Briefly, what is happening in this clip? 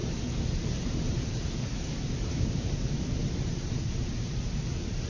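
Steady rain hissing over a continuous low rumble of thunder, with no single sharp crack.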